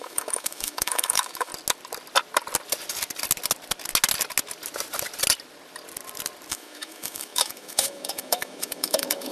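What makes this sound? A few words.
pliers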